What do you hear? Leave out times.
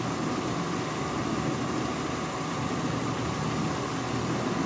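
GE Potscrubber 970 dishwasher running steadily, its wash pump motor under load and circulating water.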